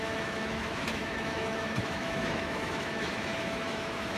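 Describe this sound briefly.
Horizontal hydraulic cardboard baler running: a steady machine hum with a few steady whining tones.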